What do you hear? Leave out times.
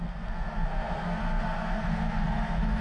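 Car engine running hard and revving up and down as the car is driven fast on a snow-covered ice track, over a steady rush of tyre and wind noise.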